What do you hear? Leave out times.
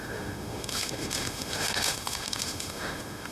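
Scattered faint crackles and sharp clicks from an aluminium can of Diet Coke Lime held upside down and being emptied.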